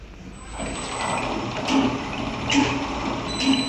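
XY-OQ-7000K two-deck napkin paper making machine running. It makes a steady mechanical clatter that swells in about a second in, with a regular thump just under once a second and a faint high whine above it.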